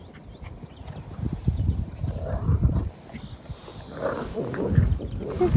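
Border collie puppies making small whines and grunts, with a thin high whine about four seconds in.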